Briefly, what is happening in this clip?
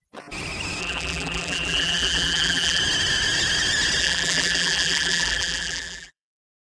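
Kettle whistling at the boil: a shrill steady whistle of several tones over a hiss, creeping slightly up in pitch.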